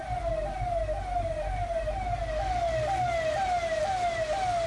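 A siren sounding a fast repeating cycle, about two a second, each cycle jumping up in pitch and then sliding down, over a low rumble.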